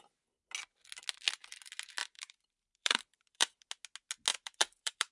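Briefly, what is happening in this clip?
Hook-and-loop (velcro) fastener ripping as toy plastic fruits are cut apart with a knife and pulled off a velcro catch disc: runs of short crackling rips, with several longer tearing stretches.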